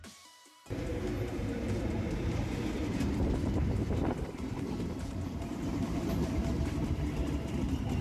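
Tyne and Wear Metro train alongside the platform, a steady loud rumble of the train starting just under a second in, with a brief higher-pitched sound about four seconds in.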